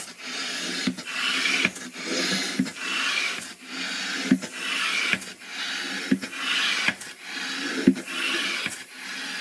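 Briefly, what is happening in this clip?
Hand air pump inflating a balloon through its hose.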